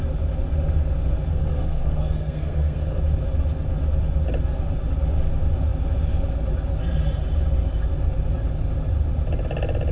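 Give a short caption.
Fire engine's diesel engine running as the truck drives on an icy road: a steady low rumble of engine and road noise.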